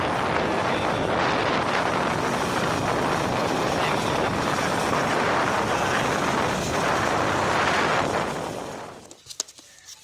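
Loud, steady rush of wind on the microphone and running noise from a moving vehicle, cutting off suddenly about nine seconds in; after that only a few faint taps.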